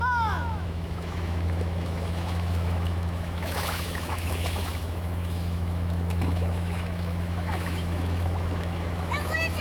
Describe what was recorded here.
Small fishing port, Small beach, Sound of the wave, Zoom H2n MS+XY